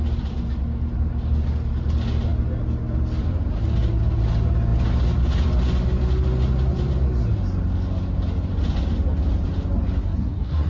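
Alexander Dennis Enviro200 single-decker bus running, heard from inside the passenger saloon: a steady low engine drone whose note steps up about three seconds in and drops abruptly about seven seconds in, with a faint whine above it.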